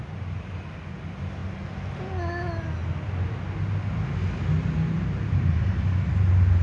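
A cat gives one short, wavering yowl a little over two seconds in, a threat call in a face-off between two cats. Under it a low rumble grows louder toward the end.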